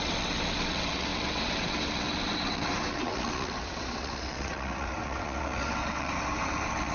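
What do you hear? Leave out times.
A 2010 Iveco ACCO side-loader garbage truck's diesel engine runs steadily, its note stepping up and down as the MacDonald Johnston automated arm lifts and empties wheelie bins and sets them back.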